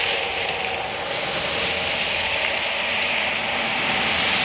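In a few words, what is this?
wind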